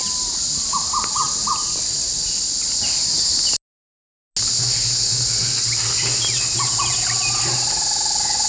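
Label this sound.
insects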